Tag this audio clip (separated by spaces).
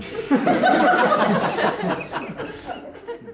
audience happiness